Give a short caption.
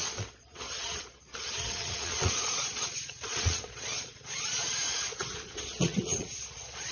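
Small electric motors and geared drivetrains of radio-controlled 4x4 trucks whining in stop-start bursts as they crawl over dirt, dry leaves and a ramp, with tyres scrabbling and a few sharp knocks as they climb onto a stack of old tyres.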